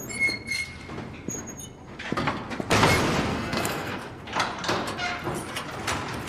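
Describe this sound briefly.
Steel garage doors being shut and locked.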